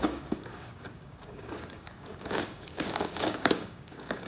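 Plastic wrapping crinkling and a cardboard box being cut and torn open with a knife: irregular crackles, rustles and tearing.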